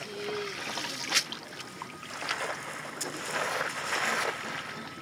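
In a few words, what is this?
water splashing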